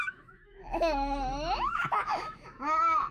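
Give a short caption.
A toddler laughing in a string of short, high-pitched bursts that rise and fall in pitch.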